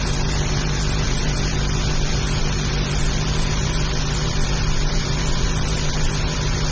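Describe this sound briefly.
Steady hiss with a low, constant hum underneath, unchanging throughout, with no distinct events.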